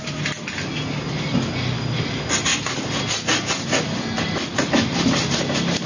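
A small piece of cardboard being cut and torn by hand: scattered crackles at first, then a dense run of crisp snips and crackles from about two and a half seconds in.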